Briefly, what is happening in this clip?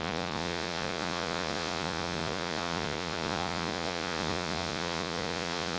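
Steady, unbroken rush of water from an indoor surf simulator, a thick sheet of water pumped up and over a padded ramp.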